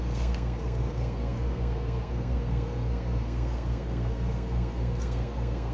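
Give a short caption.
Steady low mechanical hum, with a few brief faint rasps of masking tape being peeled off a painted helmet.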